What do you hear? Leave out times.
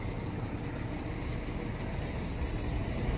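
Diesel engine of a semi-truck running as the loaded rig moves slowly.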